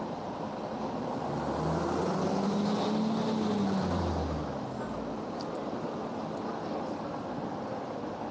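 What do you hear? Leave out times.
Steady background hum of traffic and room noise.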